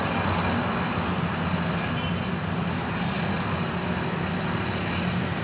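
Steady low engine hum over outdoor background noise, without distinct events.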